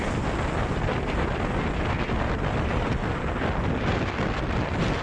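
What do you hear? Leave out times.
Loud, steady wind rushing and buffeting over the microphone of a camera carried in a moving vehicle.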